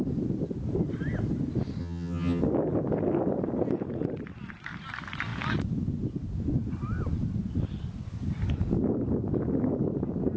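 Wind buffeting the camera microphone with a heavy rumble, with a few distant shouts from players or spectators, about a second in and again around seven seconds in.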